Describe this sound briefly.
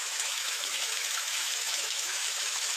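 Heavy rain pouring steadily onto waterlogged ground and splashing into an open bucket: a constant hiss of falling water.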